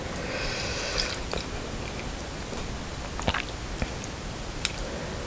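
Close-miked chewing of a mouthful of food, with a few light, sharp clicks of utensils.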